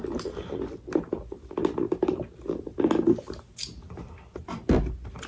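Close-miked chewing and mouth sounds of a man eating fried chicken, irregular wet smacks and clicks. A single low thump comes about four and a half seconds in.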